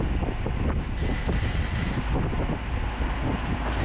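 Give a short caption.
An engine running steadily on a hot rod's bare rolling chassis, a loud low rumble.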